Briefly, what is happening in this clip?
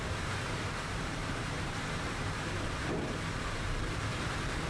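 Steady running noise of a SunRail commuter train heard from inside its cab car: an even rumble and hiss of wheels on rail and the car body while the train moves along the track.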